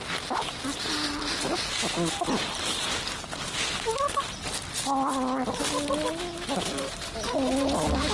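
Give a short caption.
A flock of backyard chickens clucking.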